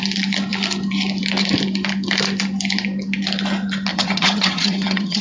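Trading cards and their foil-wrapped packs being handled: a quick, irregular run of light clicks and crinkles over a steady low hum.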